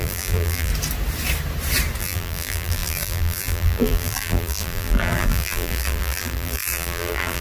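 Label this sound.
hair pick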